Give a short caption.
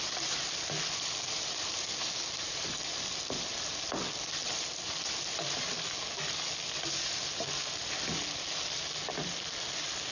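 Ground beef with diced carrot, onion and tomato sizzling in a pot, stirred with a spoon that clicks and knocks against the pot now and then.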